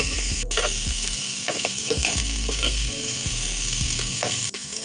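Diced pork frying in hot oil in a pan, a steady sizzle, with a metal spatula scraping and tapping against the pan now and then as the pieces are stirred to brown them.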